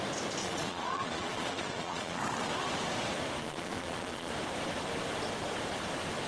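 Ravens calling overhead: two short calls about a second and a half apart, the second rougher than the first, over a steady rushing background.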